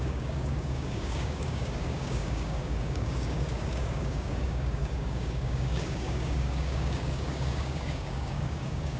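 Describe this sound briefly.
A boat's engine running with a steady low drone, along with the wash of water and wind buffeting the microphone.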